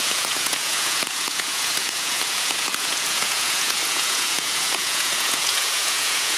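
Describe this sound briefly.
Steady rain falling, an even hiss with scattered sharper ticks of drops hitting.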